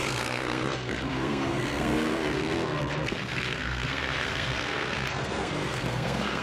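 Motocross bike engines revving hard, their pitch rising and falling as the bikes accelerate and back off.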